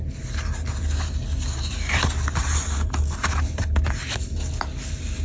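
Cardstock scratch-off lottery ticket being handled and smoothed flat on a paper pad by hand: soft rustling and scraping of card against paper, with a few sharp clicks, the sharpest about four and a half seconds in.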